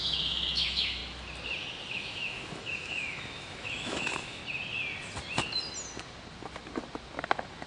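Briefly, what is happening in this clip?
Woodland birds singing in short repeated phrases and trills.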